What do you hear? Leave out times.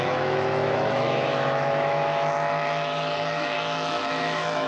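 Racing lobster boats' inboard engines running flat out, a loud steady multi-toned drone.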